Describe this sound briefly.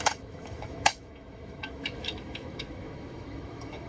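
Two sharp clicks.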